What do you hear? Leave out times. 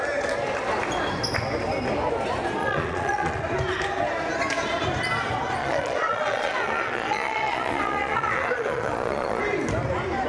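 Basketball bouncing on a hardwood gym floor, with voices of players and spectators echoing through the gymnasium.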